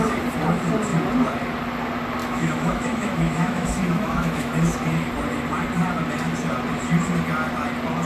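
Indistinct voices from a television playing in the room, over a steady low hum.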